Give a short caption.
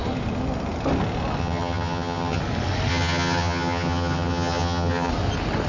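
Hot rod roadster's engine running at idle, a steady low rumble, with a few sharp clicks over it.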